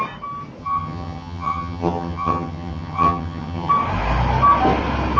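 Mercedes-Benz 917 truck's reversing alarm beeping steadily, about one short beep every three-quarters of a second, with a few brief knocks. About four seconds in, the truck's diesel engine rumble swells as it pulls.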